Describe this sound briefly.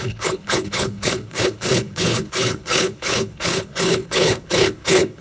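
Cordless drill with a 17/32-inch twist bit cutting through the van's undercoated sheet-metal body, enlarging a pilot hole to its final size for a rivet nut.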